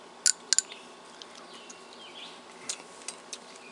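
A few sharp, light clicks from handling a small glass sauce bottle and spoon: three close together in the first second, then a few fainter ticks near the end. Faint bird chirps sound in the background.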